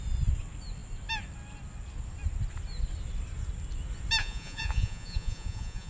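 Wind rumbling on the microphone at an open lakeside, with a bird calling briefly three times: once about one and a half seconds in and twice in quick succession past the middle.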